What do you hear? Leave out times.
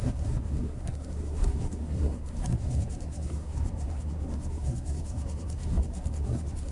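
Train running along the rails, heard from inside the locomotive cab: a steady low rumble and engine drone, with irregular knocks and rattles from the wheels and cab.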